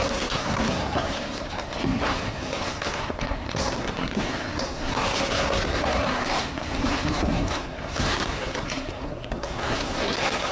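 Large sheets of chart paper being lifted and flipped over: an irregular rustling with many short, sharp crinkles.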